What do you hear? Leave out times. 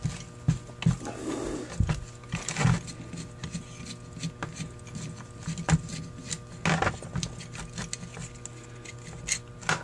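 Irregular clicks, clinks and knocks of a screwdriver and small metal parts of a Holley 1904 one-barrel carburetor being pried apart and handled on a rubber mat, with a few louder clusters of clatter, over a faint steady hum.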